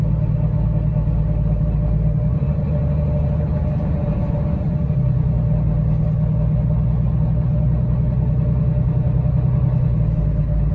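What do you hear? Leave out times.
Double-decker bus engine and drivetrain heard from inside the upper deck: a steady low drone with a faint higher whine, which steps up or down in pitch several times as the bus runs.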